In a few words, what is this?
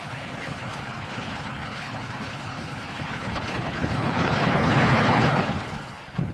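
SUV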